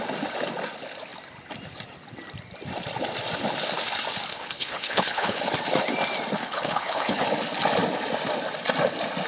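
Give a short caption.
Water splashing and sloshing as a German shepherd and a working cocker spaniel wade and paddle through shallow water.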